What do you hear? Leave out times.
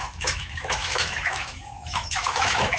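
Water splashing and sloshing in a plastic basin as a young macaque paddles and washes itself in it, in two long bouts; faint bird chirps in the quieter gaps.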